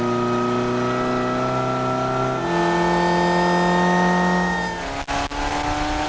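Supercharged Mazda Miata engine with an Eaton M45 supercharger running under throttle, a steady many-toned engine and supercharger note. Its pitch steps up about two and a half seconds in and drops about four and a half seconds in, followed by a few short breaks. The setup now has a blow-off valve fitted to vent boost off throttle.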